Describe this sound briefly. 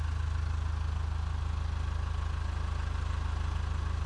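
An engine idling: a steady, unchanging low hum.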